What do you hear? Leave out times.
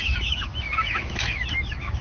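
A flock of young chickens clucking and cheeping, many short high calls overlapping.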